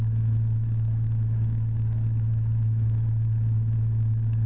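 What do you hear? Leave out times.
Motorboat engine running under way with a steady drone.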